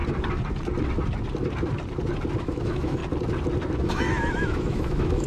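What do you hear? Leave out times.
Steady low rumble of a boat trailer being towed along a paved road behind a pickup truck, its crusty trailer wheel running with the tyre down to the rim.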